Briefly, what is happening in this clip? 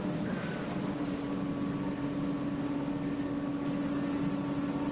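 CNC machining center's spindle running a carbide end mill that finish-mills a bore in an aluminium block: a steady mechanical hum with one constant low tone and fainter higher tones.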